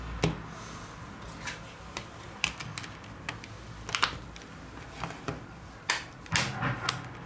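Plastic clicks and snaps of a Samsung Galaxy Note 2's battery being seated and its back cover pressed into place around the edges: a scattered run of sharp clicks at uneven intervals, a few louder snaps among them.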